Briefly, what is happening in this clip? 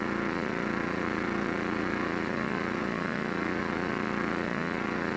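Gas-engine pressure washer running steadily, with the hiss of the water spray on the deck boards.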